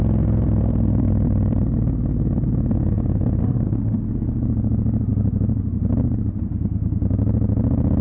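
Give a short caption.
Triumph Scrambler 1200 XC's 1200 cc parallel-twin engine from the rider's seat, running steadily.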